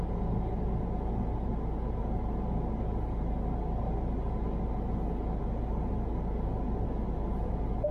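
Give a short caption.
Steady rumble of a car's engine and tyres, heard from inside the cabin while driving.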